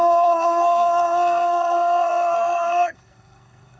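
A single loud, long horn-like note held perfectly steady in pitch, cutting off abruptly about three seconds in with a slight drop at the end.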